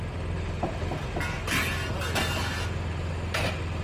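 An engine idling steadily as a low hum. Two short rasping scrapes come midway, and two sharp hammer blows come near the end.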